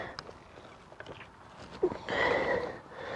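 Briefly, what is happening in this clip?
A bicycle pedal being threaded and tightened into the crank arm.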